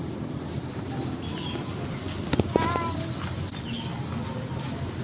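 Steady high-pitched insect chirring, like crickets, over quiet outdoor background noise. About two and a half seconds in there are a few sharp clicks and a brief pitched chirp.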